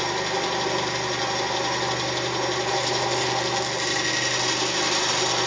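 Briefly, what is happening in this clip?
My Project benchtop wood band saw running with a steady motor hum while its blade cuts a tight small circle in thin wood. The cutting noise swells and eases several times as the piece is fed and turned.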